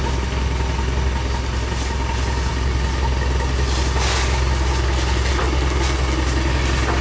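Engine of a heavy wheeled machine idling steadily beside the crate it is handling, with a few light knocks and clicks over it. The sound cuts off suddenly near the end.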